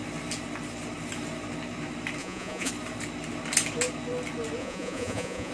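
Paper food wrappers being handled, with a few short crackles and rustles over a steady room hum; a faint held tone comes in about two-thirds of the way through.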